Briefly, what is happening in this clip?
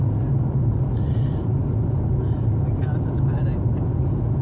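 Steady engine and road-noise rumble inside the cabin of a car travelling on the road, with now and then a little quiet talk from the passengers.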